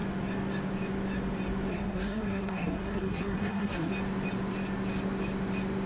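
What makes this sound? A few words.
food preparation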